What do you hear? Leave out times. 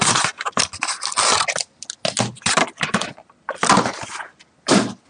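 Shrink-wrap and packaging being torn open on a sealed box of Topps Strata football cards: tearing, crinkling plastic and cardboard cracks.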